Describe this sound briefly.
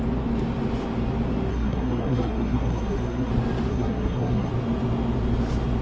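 Steady, even hum of commercial glass-door drink coolers running their refrigeration. A faint glassy clink comes late on.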